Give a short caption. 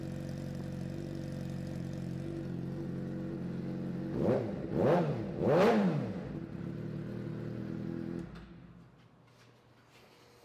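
2006 Suzuki GSX-R600's inline-four engine, fitted with an aftermarket M4 exhaust, idling steadily.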